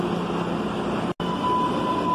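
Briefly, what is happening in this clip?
Green Line light-rail train running through an underground subway station: a steady rumbling roar.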